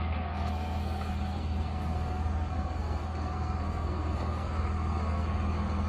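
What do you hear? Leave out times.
A large vehicle's engine idling steadily, an even low hum that does not change speed.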